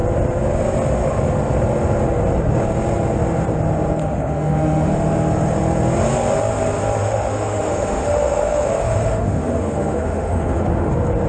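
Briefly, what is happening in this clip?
B-Modified dirt track race car's V8 engine running at racing speed, heard from inside the cockpit, its pitch rising and falling repeatedly as it comes off and back onto the throttle.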